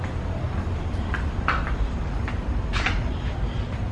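Footsteps on a concrete walkway and a few sharp clicks and knocks from a glass entrance door being pushed open, the loudest knock about three seconds in. A steady low rumble runs underneath.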